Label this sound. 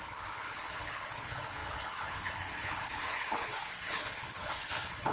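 frying food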